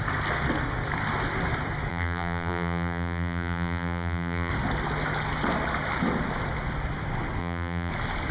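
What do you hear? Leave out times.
Pool water splashing and lapping as a swimmer strokes and kicks through it, with a few sharper splashes, over a steady low rumble.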